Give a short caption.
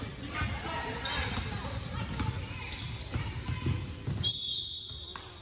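Basketball bouncing and dribbling on a hardwood gym floor amid shouting voices, echoing in the large hall.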